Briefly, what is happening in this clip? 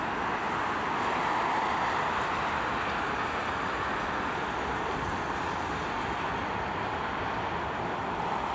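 Airbus A318 jet engines running at taxi thrust as the airliner rolls by: a steady rushing noise that swells a little now and then.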